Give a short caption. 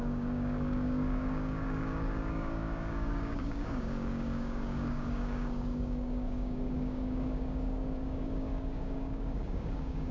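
2021 Ford Mustang Mach 1's 5.0-litre V8 at full throttle down a straight, heard from inside the cabin. Its pitch climbs steadily.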